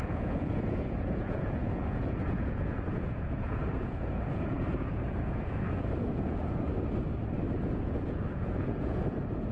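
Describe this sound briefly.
Steady road noise of a car being driven: a low rumble of tyres and engine that holds level, with no sharp events.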